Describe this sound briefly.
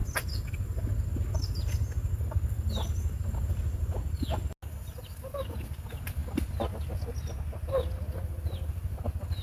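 Chickens clucking faintly in short, scattered calls, with thin high peeps mixed in, over a low steady rumble.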